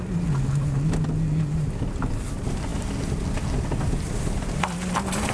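Pickup truck running, heard from inside the cab as it drives: a steady low rumble with an engine note that drops and later rises in pitch, and scattered light rattles and clicks.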